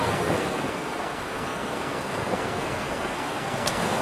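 Beach surf: a steady wash of breaking waves. A child's voice sounds briefly at the very start, and there is one sharp click near the end.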